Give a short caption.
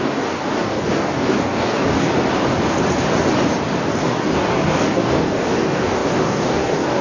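Freight train of autorack cars rolling slowly past, a steady loud rumble and rattle with wheels clicking over the rail joints.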